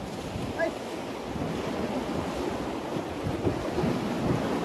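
Sea waves washing against the concrete blocks of a breakwater, with wind buffeting the microphone.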